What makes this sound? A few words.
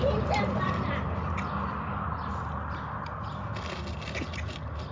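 child voice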